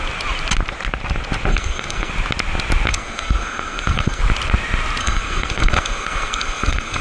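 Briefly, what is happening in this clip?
Water spattering and splashing right against the camera, a dense patter of drops over a rushing, rumbling wash.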